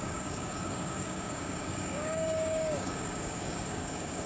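Volvo FH16 dump truck's 16-litre straight-six diesel running steadily as it drives slowly, a low even rumble. About two seconds in, a brief pitched call rises and falls over under a second and is the loudest thing.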